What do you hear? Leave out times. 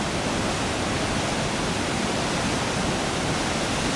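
Waterfall with a drop of about 15 metres pouring into its plunge pool: a loud, steady rush of white water that never lets up.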